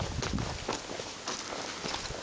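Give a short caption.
Footsteps on a loose, stony trail, with broken rock clicking and crunching underfoot.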